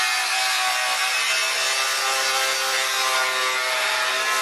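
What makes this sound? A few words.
angle grinder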